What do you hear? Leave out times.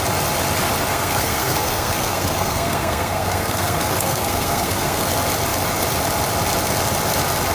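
Single-burner gas camp stove running steadily under a frying pan of sausage and fries: an even hiss with a steady hum under it.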